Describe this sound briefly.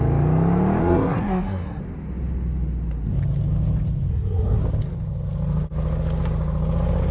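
Range Rover Sport engine revving off-road, its pitch rising and falling in several runs as the SUV works through mud and up a rocky slope.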